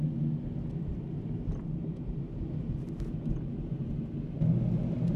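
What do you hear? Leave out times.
Car driving on a wet road, heard from inside the cabin.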